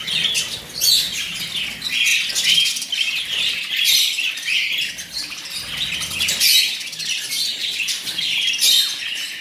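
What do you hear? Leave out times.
A flock of budgerigars chattering and chirping continuously, many birds at once.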